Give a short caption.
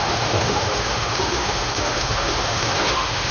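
Pork in sauce simmering and sizzling in a wok, a steady bubbling hiss.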